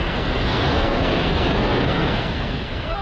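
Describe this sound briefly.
Surf washing up onto a sandy beach, with wind on the microphone.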